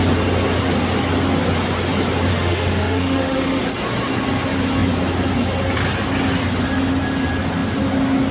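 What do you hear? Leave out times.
Steady drone of fairground ride machinery running, with a constant low hum under a broad mechanical rush.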